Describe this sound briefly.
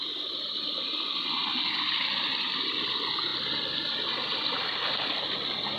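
Shallow rocky stream running steadily over stones.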